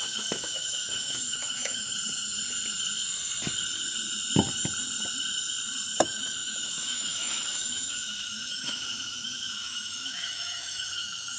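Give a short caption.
Night chorus of insects, a steady shrill trilling at several pitches at once.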